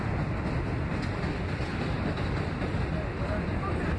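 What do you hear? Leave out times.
Kawasaki R188 subway car getting under way out of a station and running on elevated track, heard from inside the car: a steady rumble of wheels on rail.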